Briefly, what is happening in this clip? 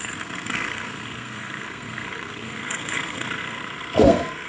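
Mahindra Yuvraj 215 NXT mini tractor's single-cylinder diesel engine running steadily and faintly at idle.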